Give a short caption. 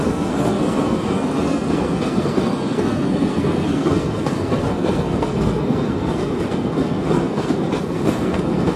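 Passenger train of Czech Railways coaches rolling past and away through station pointwork. The steady rumble of wheels carries a run of clicking clatter over rail joints and points, with a few brief faint wheel squeals.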